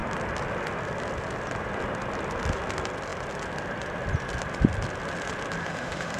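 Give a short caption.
MD-80-series jetliner's tail-mounted Pratt & Whitney JT8D turbofans running on the runway, a steady whine over a rushing noise, with a few low wind thumps on the microphone.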